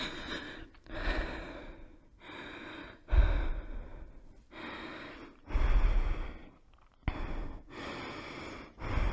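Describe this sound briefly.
A person breathing heavily and audibly, close to the microphone.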